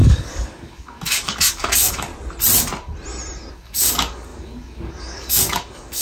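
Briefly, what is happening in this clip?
Trigger spray bottle squirting cleaner onto a tub wall.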